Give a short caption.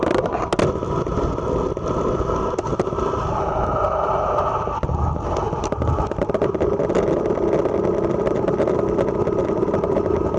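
Motorcycle engine running steadily while riding along the road.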